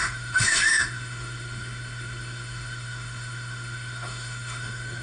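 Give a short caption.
Miniature live-steam locomotive, a model of a Midland Railway Johnson Spinner, standing in steam.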